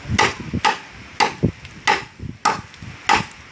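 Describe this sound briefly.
A blade chopping into bamboo poles by hand.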